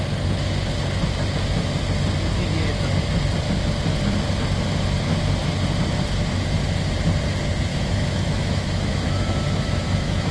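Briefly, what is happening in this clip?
Diesel engine of an Iveco T-Way tractor unit running steadily at low revs as the loaded tipper rig moves slowly over gravel, a continuous low drone.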